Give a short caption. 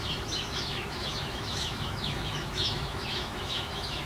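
Small birds chirping rapidly and repeatedly over a steady low background rumble.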